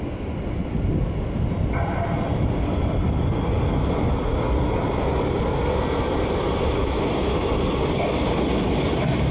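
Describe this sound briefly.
Metro de Madrid 8000-series train running through the station without stopping, its rumble building as it approaches.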